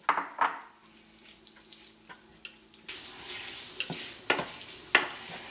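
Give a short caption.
Kitchen clatter of dishes and utensils: scattered clicks and knocks.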